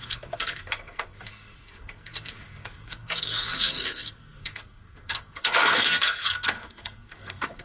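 Hands removing a battery hold-down inside a mower's battery compartment: many small clicks and taps of parts being handled, with two short scraping rustles, the louder one near the end.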